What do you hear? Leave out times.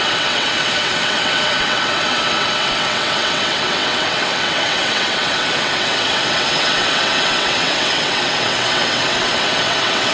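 Four Pratt & Whitney F117 turbofan engines of a C-17 Globemaster III at taxi power.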